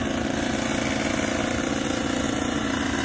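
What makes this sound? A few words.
milling machine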